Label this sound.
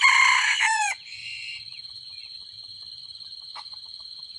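rooster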